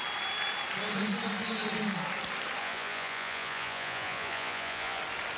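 Football stadium crowd applauding, with many voices swelling together briefly about a second in.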